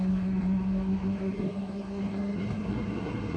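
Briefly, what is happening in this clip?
Boeing 717's rear-mounted Rolls-Royce BR715 turbofans heard from inside the cabin during taxi: a steady low drone with faint whines that shift in pitch.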